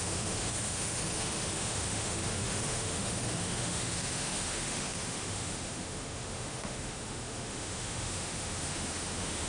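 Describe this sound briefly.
CNC profile-cutting torch cutting steel plate: a loud, steady hiss over a low machine hum.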